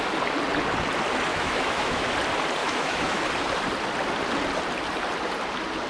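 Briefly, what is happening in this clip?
Rocky mountain creek rushing over boulders.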